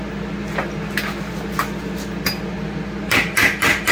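Metal hand tools knocking on a workbench: a few light clicks, then three sharp metallic knocks in quick succession near the end, as stuck carburetor screws are worked at.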